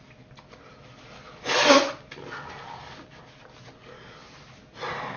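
A man's sudden, loud, short blast of breath through the nose and mouth about one and a half seconds in, then near the end a long hard breath out through pursed lips. It is his reaction to the burn of freshly eaten habanero peppers.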